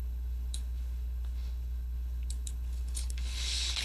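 A few faint computer mouse clicks, scattered and irregular, over a steady low electrical hum. The sharpest click comes near the end.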